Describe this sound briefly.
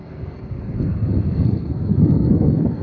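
Wind buffeting the microphone in irregular gusts of low rumble.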